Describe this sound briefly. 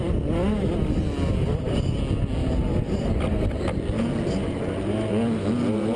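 Small youth motocross bike engine revving up and down hard through the whole stretch as the rider races over the dirt track, heard through a helmet-mounted camera with wind noise over it.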